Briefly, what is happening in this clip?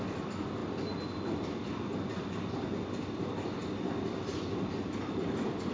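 R160B subway train approaching through the tunnel: a steady low rumble with faint clicking from the wheels on the rails, and a thin, steady high tone.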